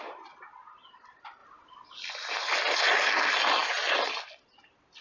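Garden hose spray nozzle shooting a stream of water into potting soil for about two seconds, wetting it into mud. Light scraping of a hand trowel stirring the soil comes before and after.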